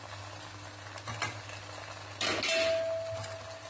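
Spatula stirring pasta in ketchup gravy in a nonstick wok, scraping and knocking against the pan a few times, loudest about two and a half seconds in. A thin steady tone sounds for about a second near the end.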